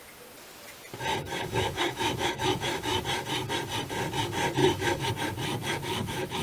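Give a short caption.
Machined aluminium bearing block rubbed by hand back and forth on sandpaper over a flat stone surface, sanding a face flat.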